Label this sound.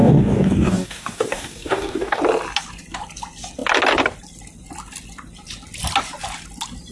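water splashing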